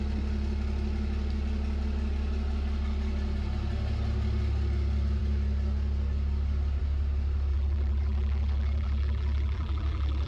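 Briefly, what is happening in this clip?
6.7-litre Cummins inline-six turbo diesel idling steadily, shortly after its first start on a new fuel cell and AirDog lift pump; it runs smoothly.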